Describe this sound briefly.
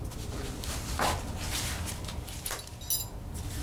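Scattered knocks and clicks of household objects being handled over a steady low rumble and hiss.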